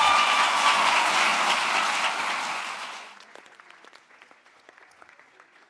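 Theatre audience applauding, dense at first, then dying down about two and a half seconds in to a few scattered claps.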